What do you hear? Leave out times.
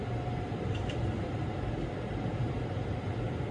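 Steady low mechanical hum with a hiss over it, unbroken throughout.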